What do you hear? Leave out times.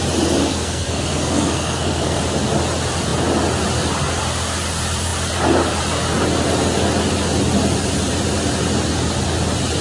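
Self-serve car wash pressure wand spraying water onto a pickup truck: a steady hiss of high-pressure spray over a constant low hum.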